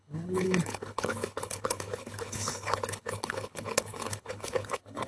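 Steel spoon beating Dalgona coffee mixture (instant coffee, sugar and hot water) by hand in a cup, whipping it toward a froth. It makes rapid, irregular clinking and scraping against the cup wall.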